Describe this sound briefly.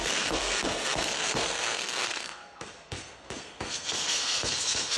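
Ground-launched fireworks firing in quick volleys of sharp bangs and crackles.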